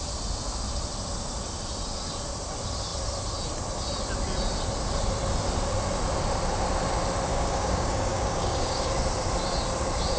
Sendagaya, Shibuya-ku, Tōkyō-to, Япония - Shinjuku Gyoen National Garden
Walk along the French fleet
Shibuya-ku, Tōkyō-to, Japan, 28 July 2016